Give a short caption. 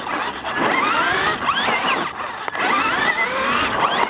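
Radio-controlled car's electric motor whining close up, its pitch rising and falling as the car speeds up and slows, over the rattle and rumble of the chassis on concrete.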